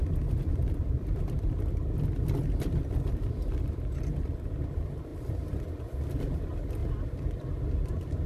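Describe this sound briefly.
Car driving slowly, heard from inside the cabin: a steady low rumble of engine and tyres on rough, uneven patched asphalt, with a few faint clicks.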